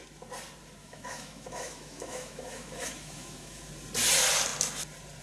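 Felt-tip marker drawing on a paper pattern sheet: several faint short strokes, then a louder, longer stroke about four seconds in and a short one after it.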